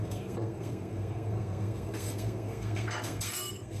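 A steady low hum throughout, with a few brief knocks and clatters of things being handled, mostly between about two and three and a half seconds in.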